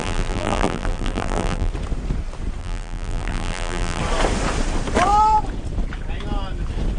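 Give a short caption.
Strong wind buffeting the microphone at sea: a loud, steady rumbling rush, broken a few times by brief distant calls.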